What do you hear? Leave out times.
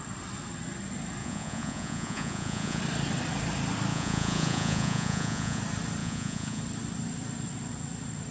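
A motor vehicle passing by.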